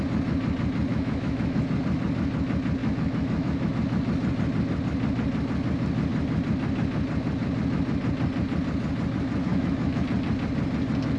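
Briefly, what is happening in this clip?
Small fishing boat's engine running steadily at low revs, a dense even throb.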